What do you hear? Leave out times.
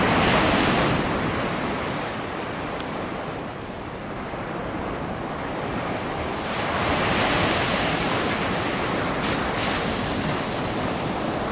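Ocean surf breaking on a beach.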